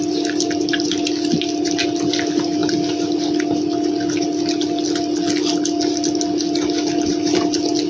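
Two Border Collie puppies eating sardines from a stainless steel bowl: a constant patter of wet licking, lapping and chewing clicks. Under it runs a steady low hum.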